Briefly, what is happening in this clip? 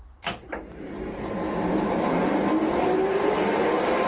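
Metal lathe spindle and headstock gearbox, driven through a 4 kW Chinese vector frequency inverter, switched on from the apron lever with a couple of clicks.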